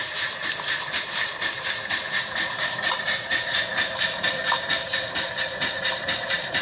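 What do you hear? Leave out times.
Miniature gas-fired live-steam Case traction engine working hard under load from a belted Baker fan.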